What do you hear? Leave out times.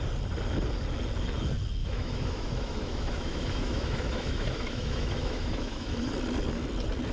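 Wind buffeting the microphone of a rider-mounted camera and mountain bike tyres running over a rough dirt and rock trail at speed, a steady loud rush with three short dips.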